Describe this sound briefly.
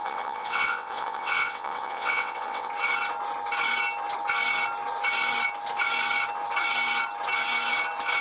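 An old South Bend lathe runs with a steady whine while its tool skims the face of a cast-iron brake disc.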